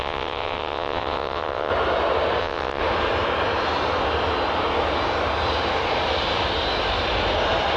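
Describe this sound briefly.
Boeing 737-800 BBJ2's CFM56-7B turbofan engines running at taxi power.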